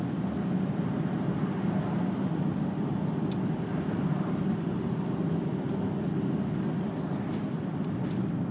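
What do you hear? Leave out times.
Steady cabin noise of a VW T5 Transporter van cruising at constant speed: engine drone and tyre and road rumble, with a low hum and no change in pace.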